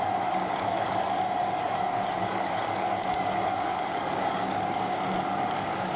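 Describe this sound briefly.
Radio-controlled model road rollers and construction machines running: a steady, even engine drone that holds without change.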